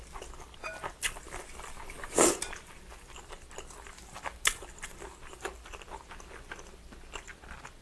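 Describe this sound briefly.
Close-up eating sounds of spicy cold noodles (naengmyeon): wet chewing, slurping and mouth clicks.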